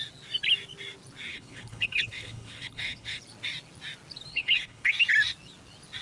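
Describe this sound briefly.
Small birds chirping: many short, high chirps throughout.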